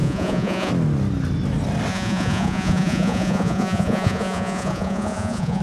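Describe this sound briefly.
ATV engines revving hard in deep mud, the pitch sweeping up and down several times.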